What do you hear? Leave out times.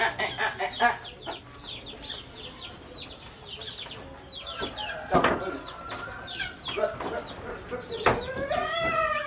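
Chickens clucking.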